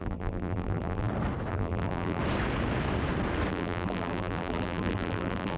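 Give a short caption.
Loud, steady wind noise on a GoPro Hero 7 Black's microphone while cycling, without pitch or rhythm.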